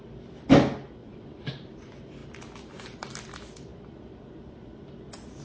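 A single thump about half a second in, then light crinkling and rustling of a plastic poly mailer bag being handled.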